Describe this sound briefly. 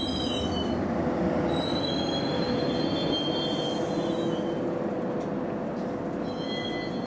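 Metrovalencia electric commuter train pulling into a station and braking.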